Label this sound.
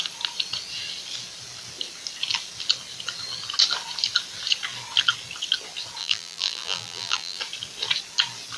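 chewing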